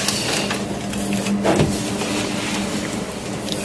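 Rubbing and rustling handling noise from a handheld camera being moved around, with a brief knock about two seconds in, over a faint steady hum.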